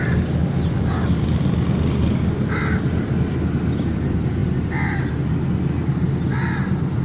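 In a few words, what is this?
crow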